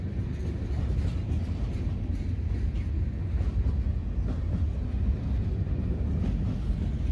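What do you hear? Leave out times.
Freight train boxcars rolling past on the track: a steady low rumble with irregular clacks of steel wheels over the rails, as the train slowly picks up speed.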